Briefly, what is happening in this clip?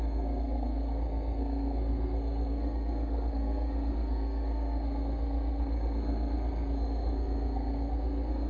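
Scooter engine idling steadily at a standstill, an even, unchanging running note with a strong low rumble.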